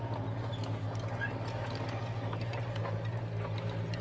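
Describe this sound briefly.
Bulldozer's diesel engine running steadily under load, a low pulsing note, with scattered metallic clicks and clanks from the tracks and blade work.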